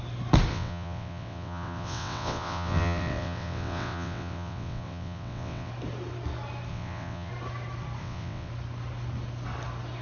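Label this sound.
balance beam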